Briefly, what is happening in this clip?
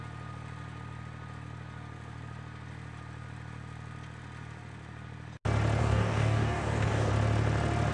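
Siromer 204S compact diesel tractor running steadily under load while working the field.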